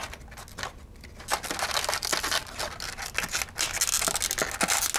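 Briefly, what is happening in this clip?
Clear plastic blister packaging crinkling and crackling as a model locomotive is worked out of its tray, with sharp plastic clicks.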